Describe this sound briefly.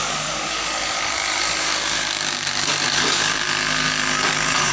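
Mini excavator's diesel engine running steadily.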